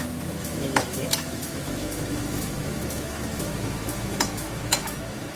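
Sliced onions and green capsicum sizzling in a non-stick frying pan while being stirred and tossed with a steel spatula. The spatula clicks sharply against the pan several times.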